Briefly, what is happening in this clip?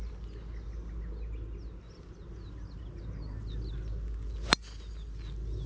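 A driver striking a golf ball off the tee.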